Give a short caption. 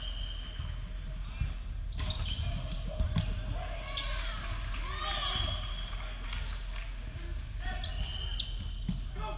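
A volleyball rally on a gym's hardwood court: the ball struck on the serve and on passes in sharp smacks, sneakers squeaking on the floor, and players calling out.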